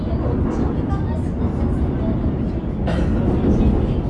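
Subway train running along the track, heard from inside the passenger car: a steady low rumble. About three seconds in, a sudden rush of higher-pitched noise comes in on top of it.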